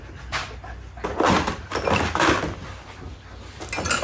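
Thick pick-apart foam insert being pulled out of a hard plastic case, rubbing and scraping against the case walls in several short scuffs, the loudest about one and a half seconds in.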